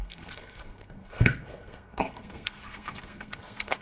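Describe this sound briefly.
Close-up eating sounds of people eating with their hands: chewing, mouth noises and breathing, with scattered small clicks and taps on steel plates.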